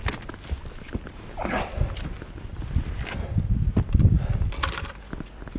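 Footsteps scrambling over rock: irregular knocks, scuffs and light metallic clinks over an uneven low rumble.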